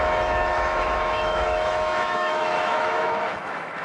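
Train horn sounding as a chord of several steady tones, held for almost four seconds and then breaking off, with a low rumble underneath at first.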